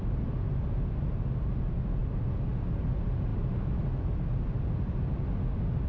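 Steady, loud cabin drone of a 2016 Subaru WRX STI running flat out in sixth gear at about 230 km/h. The turbocharged flat-four, wind and tyre noise blend into one deep, even roar, with the speed still slowly climbing.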